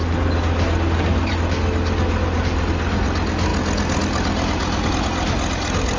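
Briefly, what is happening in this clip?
Diesel engine of a Sakai single-drum road roller running steadily at close range.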